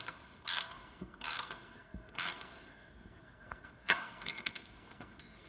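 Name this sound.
bolt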